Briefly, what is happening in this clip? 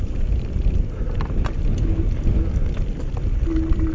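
Mountain bike riding down a rough dirt trail, heard through a helmet-mounted action camera: a steady low rumble of the ride on the microphone.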